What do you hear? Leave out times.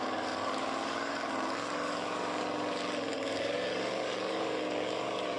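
Mud-bogging truck engine running hard at high revs, its pitch wavering up and down as it is held on the throttle.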